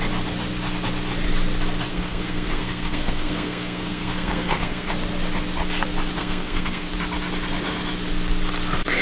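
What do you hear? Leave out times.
TWSBI Diamond 580 fountain pen with a steel medium nib writing on paper: light scratching of the nib as a line of handwriting is put down. A steady low hum runs underneath.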